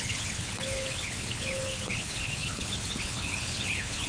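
Songbirds chirping continuously in the surrounding trees, with a few short whistled notes and a low outdoor rumble underneath. A single faint sharp click comes about a second in.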